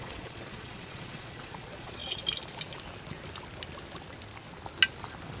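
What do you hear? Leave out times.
A pot of curry simmering with a steady soft hiss.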